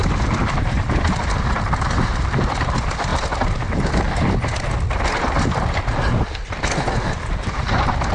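Mountain bike descending fast on a steep, dusty dirt trail: tyres grinding over dirt and stones, with frequent small knocks and rattles from the bike. Heavy wind buffets the microphone.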